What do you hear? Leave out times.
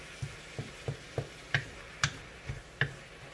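Garlic, onions and tomatoes sizzling in oil in a pan as they are stirred, with frequent short clicks and scrapes of the utensil against the pan.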